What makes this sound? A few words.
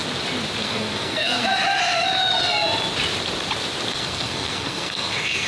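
rooster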